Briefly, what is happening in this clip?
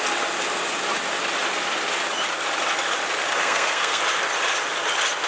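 Ford 1156 articulated tractor's 470 hp diesel engine pulling under tillage load, with the steady clattering and rattling of the 9-shank Case IH Ecolo-Tiger 875 disk ripper working through corn stalks.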